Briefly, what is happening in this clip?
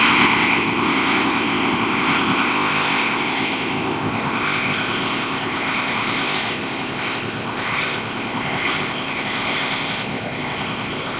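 Airbus EC120 helicopter running on the ground with its main rotor turning: a steady turbine rush and whine from its Turbomeca Arrius turboshaft and Fenestron tail rotor.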